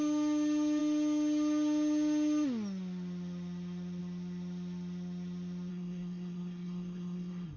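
2206 2150 kV brushless motor spinning a 6x4.5 propeller on a thrust stand: a steady whine that drops to a lower, quieter pitch about two and a half seconds in as the throttle steps down. About seven and a half seconds in it winds down and stops as power is cut.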